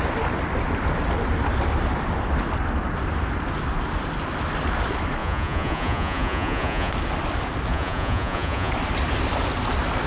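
Steady wash of sea water lapping at the shore, with wind buffeting the microphone.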